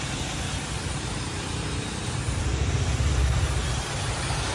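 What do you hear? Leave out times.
John Deere 5310 tractor's three-cylinder diesel engine running as the tractor is driven slowly and manoeuvred.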